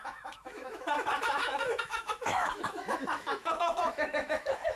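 A group of people laughing heartily, starting about a second in after a short lull.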